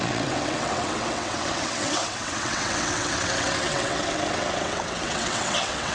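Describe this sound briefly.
Scania R580 V8 diesel engine of a loaded timber truck and trailer pulling away and accelerating, its note rising in pitch several times as it works up through the gears.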